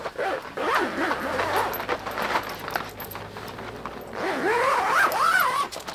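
Rustling and scraping of padded fabric floor mats being slid and straightened by hand, with small ticks. Twice, near the start and about four and a half seconds in, a voice-like sound slides up and down in pitch.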